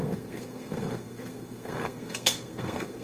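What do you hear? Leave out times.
Hand-turned pineapple corer twisting down through a fresh pineapple: a run of soft, irregular crunches and clicks as the blade cuts through the fruit.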